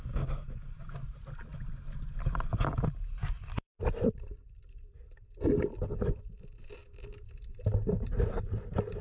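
Water splashing and rumbling around a shallow basin where a hand is handling a live squid. After a sudden cut about four seconds in, the dull, muffled gurgling and knocking of a camera held underwater, coming in irregular surges over a faint steady hum.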